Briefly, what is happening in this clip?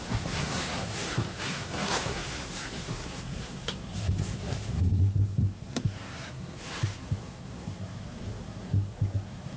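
Rustling and soft bumps of a person shifting about and lying down on upholstered RV bed cushions.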